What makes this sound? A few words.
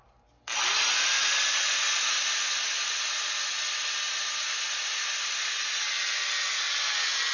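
power cutting tool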